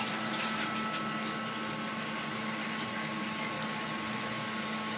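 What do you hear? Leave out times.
Wooden chopsticks stirring wet tempura batter in a stainless steel bowl.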